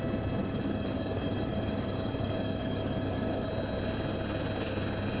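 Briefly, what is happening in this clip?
Helicopter turbine engine and rotor running, heard from inside the cabin as it air-taxis and climbs out: a steady whine of several tones over a low rotor drone.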